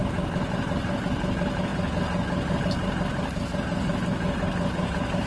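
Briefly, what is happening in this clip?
Outrigger boat's engine running steadily with an even hum, its pitch unchanging, with a few faint light ticks over it.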